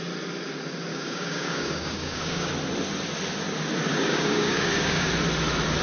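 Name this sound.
diesel engine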